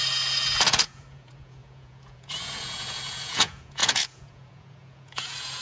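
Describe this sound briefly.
Power driver on a long extension spinning in the water pump cover bolts, in three short runs, each ending in sharp clacks as a bolt seats. A steady low hum runs underneath.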